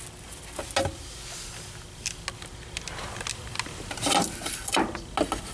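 Light knocks, taps and scrapes of the fuel pump access cover, with its rubber gasket, being handled against the car's sheet-metal floor pan. There is one sharp knock about a second in and a cluster of knocks near the end.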